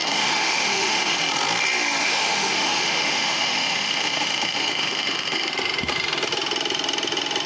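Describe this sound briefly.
The air-cooled single-cylinder two-stroke engine of a 1975 Bultaco Sherpa T 350, running steadily just after a cold start.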